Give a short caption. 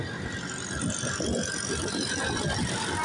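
A moving motorcycle heard from on board: wind buffets the microphone in irregular low gusts over road and engine noise.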